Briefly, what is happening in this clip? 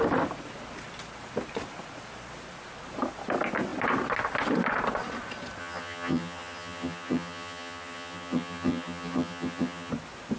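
Stones dropped one at a time into a wooden wheelbarrow.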